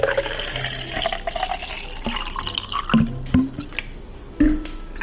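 Sports drink poured from a bottle into a glass, a steady trickle whose pitch rises as the glass fills, followed by a few light knocks about halfway through and near the end.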